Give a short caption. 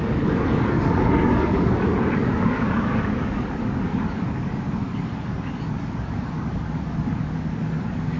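Cars passing on a street.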